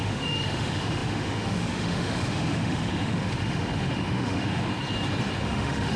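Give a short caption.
S set double-deck electric train pulling away from the platform and rumbling off down the line.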